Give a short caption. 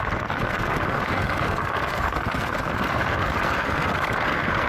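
Steady rushing wind and road noise from a moving vehicle, heard from inside it.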